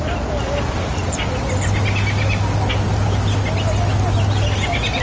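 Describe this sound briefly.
A large flock of birds calling as it passes overhead: many short, overlapping calls and chirps.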